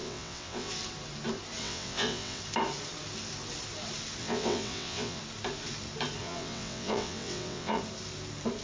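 Wooden spatula stirring and scraping diced vegetables around a stainless steel pan as they sauté in oil with a light sizzle. The scrapes come irregularly, roughly one or two a second, the loudest about two and a half seconds in.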